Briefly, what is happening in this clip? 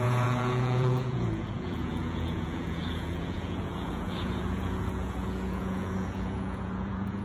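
Road traffic.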